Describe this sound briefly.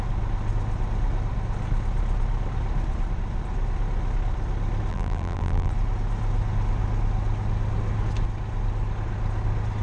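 Cessna 172's piston engine idling steadily with the propeller turning, heard from inside the cabin as a constant low drone.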